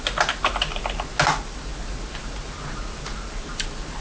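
Computer keyboard typing: a quick run of keystrokes over the first second and a half, ending in a louder double key press, then a couple of faint single clicks near the end.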